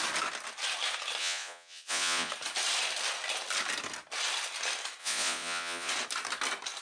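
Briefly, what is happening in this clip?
Toys being gathered up and dropped into a toy box: a near-continuous clatter of small knocks and clinks.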